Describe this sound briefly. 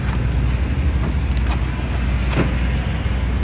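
A steady low rumble with a faint hiss above it and a few faint clicks.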